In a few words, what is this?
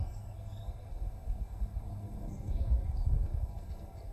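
golf club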